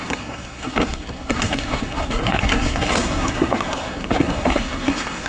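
Orbea Occam full-suspension mountain bike rolling down a rocky, leaf-strewn forest trail: tyres running over leaf litter and stones, with irregular knocks and rattles from the bike as it hits rocks and roots.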